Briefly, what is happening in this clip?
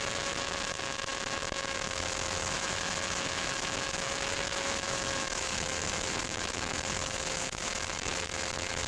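Electric T-Rex 500 RC helicopter's motor and rotor heard from a camera mounted on the helicopter: a loud, steady whine over a dense rushing hiss.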